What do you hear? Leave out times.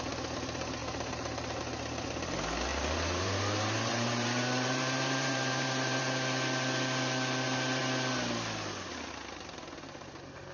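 Two-stroke engine of a large Ochiai engine hedge trimmer idling.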